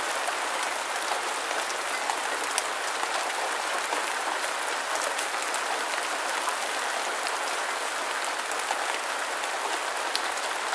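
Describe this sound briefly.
Steady rain falling: an even hiss, with scattered single drops ticking now and then.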